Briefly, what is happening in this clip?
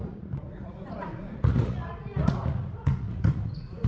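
Volleyballs being struck and bouncing on a gymnasium's wooden floor: repeated, irregular sharp impacts in a large echoing hall, mixed with people talking.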